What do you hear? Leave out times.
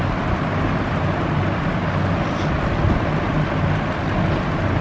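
Steady low hum with an even hiss of room noise throughout, with no distinct events.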